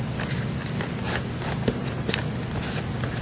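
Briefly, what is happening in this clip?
Hands pressing a cardstock disc onto the underside of a cardboard tile: faint scattered rustles and small clicks of card on card.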